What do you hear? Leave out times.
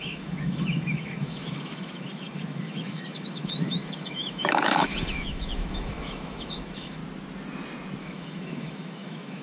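Small songbirds chirping and twittering in quick short phrases.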